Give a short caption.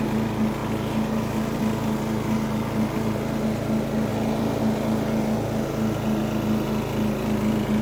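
Riding lawn mower engine running steadily at a constant speed as the mower drives across the lawn.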